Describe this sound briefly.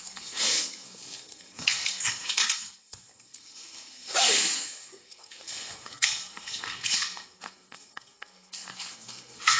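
A dog eating macaroni from a dish, with irregular bursts of clinking and scraping against the dish.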